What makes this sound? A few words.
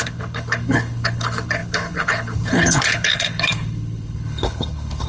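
metal tools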